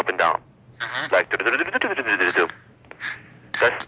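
Speech only: a voice talking over a telephone line, recorded on tape, in short phrases with brief pauses.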